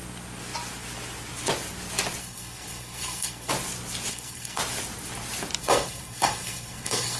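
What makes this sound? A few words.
spoon and bowl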